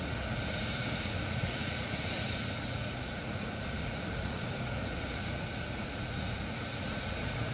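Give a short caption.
Medical helicopter's turbine engines running on the ground.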